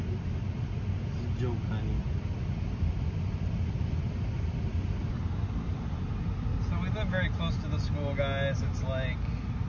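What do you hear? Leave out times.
Steady road and engine noise inside a moving car's cabin.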